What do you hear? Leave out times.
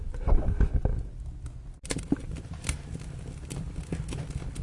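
Wood fire burning in a firebox, crackling and snapping over a steady low rumble of flame.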